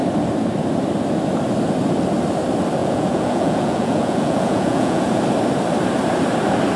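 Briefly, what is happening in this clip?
Heavy storm surf breaking along the shore.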